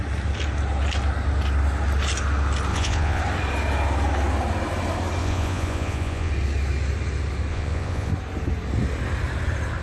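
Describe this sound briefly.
Road traffic on a highway.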